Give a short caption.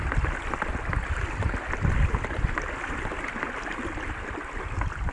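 Water splashing and lapping against the inflatable pontoons of a pedal-driven boat under way, with wind rumbling on the microphone.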